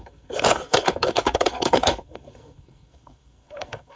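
Plastic toy truck trailers clicking and clattering against each other as they are handled, a quick run of small clicks lasting about a second and a half.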